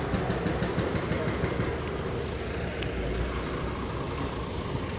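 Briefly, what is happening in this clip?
Steady engine and machinery noise of a docked roll-on/roll-off ferry, slowly fading, with faint voices.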